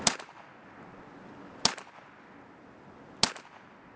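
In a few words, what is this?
rifle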